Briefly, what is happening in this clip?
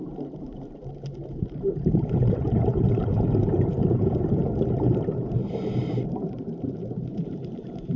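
Scuba diver breathing on a regulator, heard underwater.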